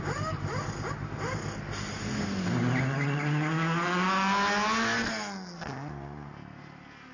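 Race car engines running; one accelerates with a steadily rising pitch for about two and a half seconds, then drops away and fades. The sound cuts off abruptly at the end.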